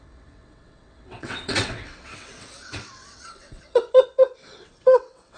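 A brief rustling clatter as a cat drops into a stainless steel swing-lid trash can, then a person laughing in short bursts near the end.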